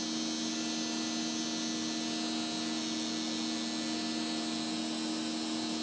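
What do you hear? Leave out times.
Vacuum cleaner running with a Flowbee haircutting attachment on its hose: a steady electric motor hum with airy suction hiss over it, unchanging throughout.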